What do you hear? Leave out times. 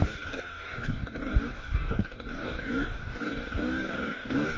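GasGas enduro motorcycle engine revving up and down in short bursts at low speed, with frequent knocks and clatter as the bike works over rough ground and wooden planks.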